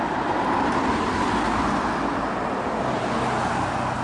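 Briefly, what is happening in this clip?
Road traffic: vehicles passing one after another, each swelling and fading.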